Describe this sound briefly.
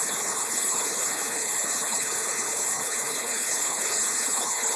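Steady hiss of water spraying from a lawn sprinkler, even and unbroken.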